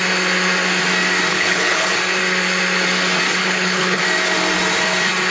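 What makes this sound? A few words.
chainsaw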